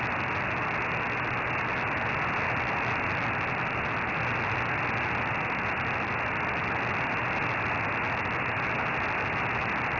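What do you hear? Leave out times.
Steady shortwave static and hiss from an AM receiver tuned to 15476 kHz. The signal is too weak for any programme to be made out above the noise.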